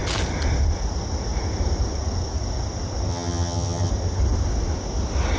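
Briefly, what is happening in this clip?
Steady high-pitched insect chorus, a continuous thin drone like crickets, over a low rumble on the microphone.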